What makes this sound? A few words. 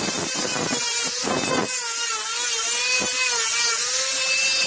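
angle grinder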